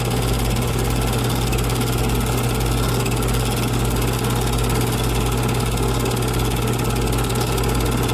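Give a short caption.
Home-movie film projector running with a steady whirring mechanical hum.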